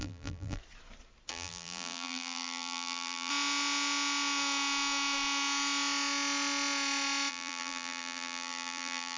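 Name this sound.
rotary tool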